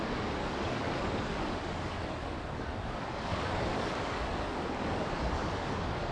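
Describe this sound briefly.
Small surf breaking and washing up on a sandy shore.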